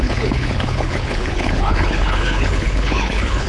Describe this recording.
Eversten Holz, Oldenburg, annual kids marathon, kids running-by, (Sony PCM D50, Primo EM172)